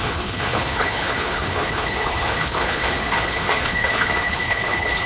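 Steady rain falling, a dense patter of drops, with a faint high steady tone behind it.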